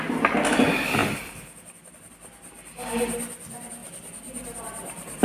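Wooden coloured pencils clicking and rattling against one another as one is picked out of a loose pile on the table, with a faint voice in the background about three seconds in.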